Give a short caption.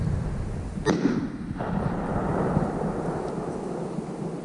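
Aerial fireworks bursting overhead.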